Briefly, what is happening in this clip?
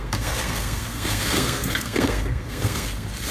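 Hands squeezing and stretching slime, making sticky wet clicks and pops.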